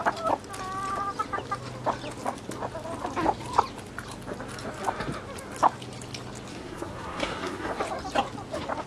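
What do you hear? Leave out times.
A flock of chickens clucking as they move about and feed, with scattered sharp taps.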